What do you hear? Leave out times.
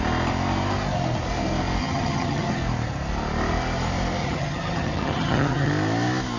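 Motorcycle engine revving up and down through a tight cone course, its pitch climbing and dropping several times as the rider opens the throttle between cones and shuts it for the turns.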